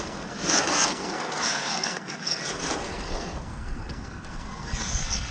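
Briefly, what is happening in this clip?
Electric motor of an LC Racing EMB-T RC truggy on a 2S battery whining as it speeds up.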